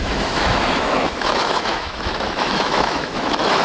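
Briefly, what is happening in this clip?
Skis hissing and scraping over groomed snow.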